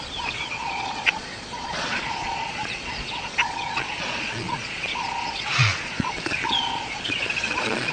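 Wild birds calling: short whistled notes repeated every second or so, mixed with quick descending trills and single sharp chirps.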